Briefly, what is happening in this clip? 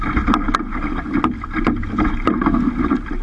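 Small waves slapping and splashing against a plastic kayak's bow as it moves through choppy water: a steady wash of water broken by frequent sharp slaps.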